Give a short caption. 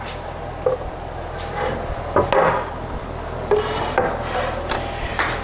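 A wooden dovetailed drawer being handled and set down on a metal table saw top, with scattered knocks.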